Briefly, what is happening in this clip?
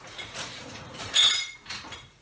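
Pull-out kitchen larder unit sliding shut on its runners, its stocked shelves rattling.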